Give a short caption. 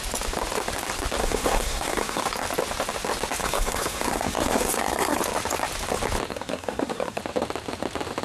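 Rain falling in a dense patter of many small drops.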